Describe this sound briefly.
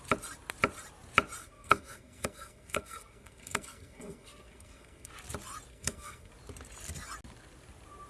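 Metal tongs clicking and knocking against a wire grill rack and a wooden tray as grilled sausages are moved off the grill.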